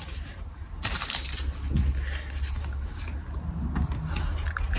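Trading cards being handled and flipped through: faint rustling and scraping of card stock, with a sharp click near the end.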